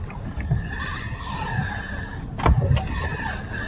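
Spinning reel cranked steadily, its gears whirring with a faint wavering tone, as a hooked fish is wound up against the line through deep water. Low wind and water noise underneath, with a couple of sharp clicks a little before three seconds in.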